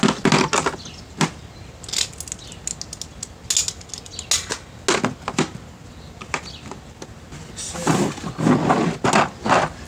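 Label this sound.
tool set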